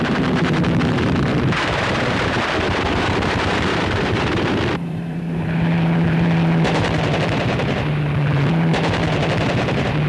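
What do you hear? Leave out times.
Hawker Hurricane fighters' Rolls-Royce Merlin V12 engines running hard on low strafing passes.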